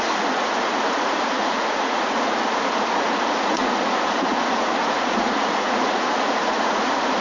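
Heavy rain pouring down, a steady even hiss.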